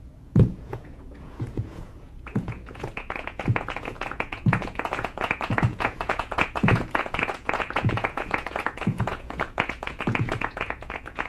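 A crowd applauding: dense, fast clapping that starts about two and a half seconds in and stops abruptly just before the end, after a few faint scattered clicks, with a low thump now and then.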